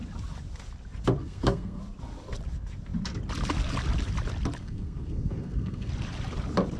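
Wind rumbling on the microphone aboard a small drifting fishing boat, with a few sharp knocks on the boat: two close together about one and a half seconds in and one near the end.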